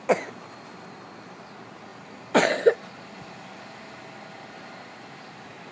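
A person coughing: one short cough about a third of a second in, then a louder, longer double cough a couple of seconds later.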